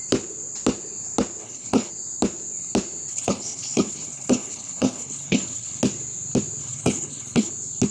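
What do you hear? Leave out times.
A mallet beating the young flower stalk of a sugar palm: the first beating of the stalk, a step that readies it for sap tapping.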